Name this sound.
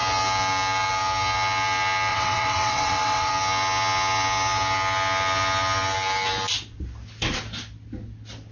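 hair clipper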